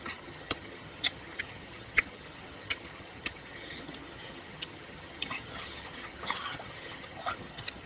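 A bird repeating a short, high whistled note that dips and then rises in pitch, about every one and a half seconds, with scattered light clicks between the calls.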